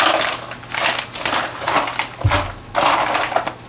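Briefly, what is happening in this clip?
Spatula stirring caramel-coated popcorn in a disposable aluminum foil pan.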